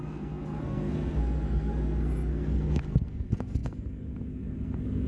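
Car running with a steady low engine and road rumble heard from inside the cabin, with a few sharp knocks and clicks about three seconds in.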